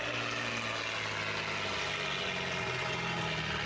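Off-road trial truck's engine working hard under load as it climbs a steep dirt slope; its note sags, then rises again about three seconds in.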